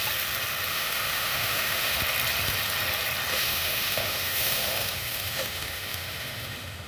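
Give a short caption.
Hot ghee tempering of cumin, chilli and ginger sizzling as a thin flour-and-water slurry is poured in and stirred with a spoon in a non-stick pot.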